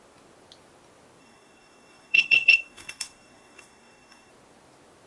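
A GoPro camera beeping three quick times in a row at one high pitch, followed by a few light clicks.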